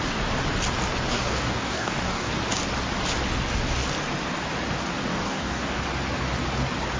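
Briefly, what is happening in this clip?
A shallow river running over rock ledges and small cascades: a steady rush of flowing water.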